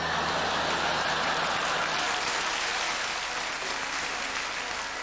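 Studio audience applauding, a dense sound of clapping that starts all at once and gradually dies down.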